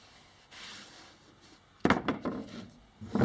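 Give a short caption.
Hand file scraping back and forth along the edge of a plywood panel, rounding off a point.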